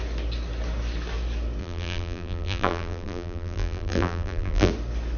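Scissors cutting thin cereal-box cardboard: a few separate short snips, the clearest about two and a half, three and a half and four and a half seconds in.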